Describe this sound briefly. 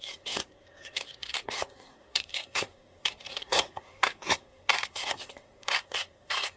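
Scissors snipping through a sheet of paper folded into a triangle. The cuts come in a quiet, irregular run of short snips.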